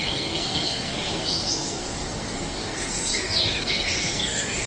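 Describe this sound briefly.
Several small songbirds singing and chirping continuously over a steady, even background hiss of outdoor ambience.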